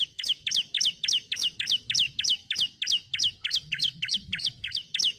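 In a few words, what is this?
prinia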